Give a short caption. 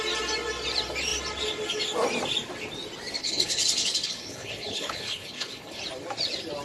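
A chorus of caged songbirds in a bird shop: many short, high chirps and whistles overlapping.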